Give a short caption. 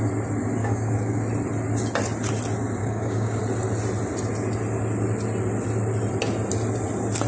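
A metal utensil clinks sharply against a frying pan and plate again and again, irregularly, as fried pastries are lifted out of hot oil. A steady hiss and hum runs underneath.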